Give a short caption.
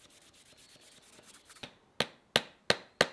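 Fast rubbing strokes on the leather sole and heel of a handmade shoe.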